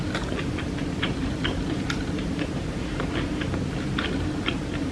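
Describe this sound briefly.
A person chewing a mouthful of McDonald's spicy chicken sandwich close to the microphone: many faint, irregular little clicks and crunches over a low, steady room hum.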